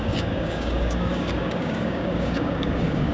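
A motor vehicle approaching along the road, its engine's low rumble growing steadily louder, with a few soft footsteps on the road.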